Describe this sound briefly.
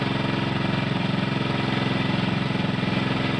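A small engine aboard a motorized outrigger fishing boat running steadily at one constant speed.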